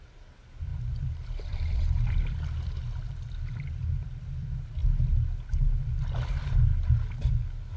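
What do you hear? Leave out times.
A person in waders getting up and wading through shallow river water, the water splashing and sloshing around the legs in a few bursts.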